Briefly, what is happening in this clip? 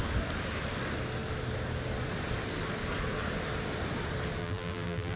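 Ocean surf washing onto the beach, with wind rumbling on the microphone.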